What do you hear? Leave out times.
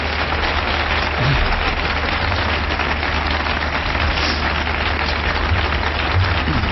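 Theatre audience applauding: many hands clapping in a steady, even patter.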